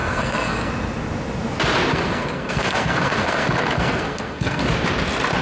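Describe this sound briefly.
Scattered light thumps and knocks of dancers' bodies and feet against wooden set pieces, over a steady hiss of room noise.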